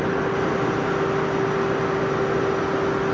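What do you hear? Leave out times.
Ship's engine-room machinery running: a loud, steady roar with a constant hum over it, unchanging throughout.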